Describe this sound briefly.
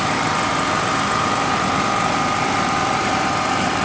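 A small engine running steadily at one unchanging pitch, without a break.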